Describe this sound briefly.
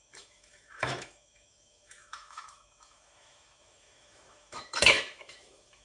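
An egg cracked against a Thermomix's stainless steel mixing bowl and dropped in.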